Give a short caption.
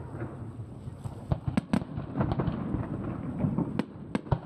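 Fireworks display: aerial shells bursting in rapid, irregular bangs that run on without a pause.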